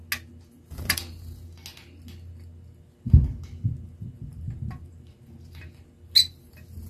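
Scattered small clicks and scratches of a rosy-faced lovebird shifting its feet on the wire bars of its cage. There is a soft low thump and shuffling about three seconds in, and the sharpest click comes near the end.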